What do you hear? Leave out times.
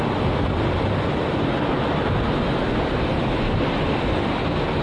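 Steady, even roar of a jet airliner, a dense rush of noise without distinct tones or changes.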